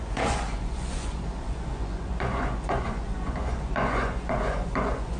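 Metal palette knife scooping whipped cream out of a mixing bowl and spreading it on a cake: a series of faint, short scrapes and taps.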